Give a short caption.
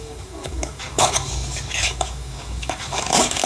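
A knife blade cutting and scraping at the seal of a small cardboard box. Scratchy scraping and scattered sharp clicks.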